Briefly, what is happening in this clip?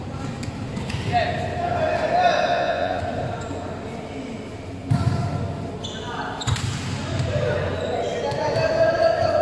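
A volleyball being struck and bouncing on a hard court: scattered sharp slaps.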